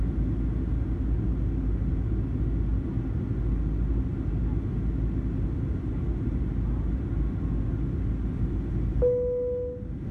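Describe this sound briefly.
Steady low rumble of engine and airflow noise inside the cabin of a Boeing 737-800 on descent.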